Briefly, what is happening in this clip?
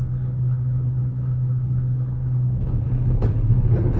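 Gondola lift station machinery running with a steady low hum.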